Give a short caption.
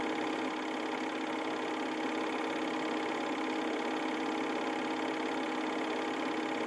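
Film projector running steadily: its motor and mechanism give an even mechanical whir with a constant hum.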